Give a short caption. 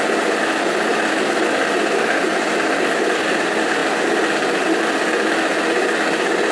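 Electric stand mixer running steadily, its motor humming as the beaters whip cake batter.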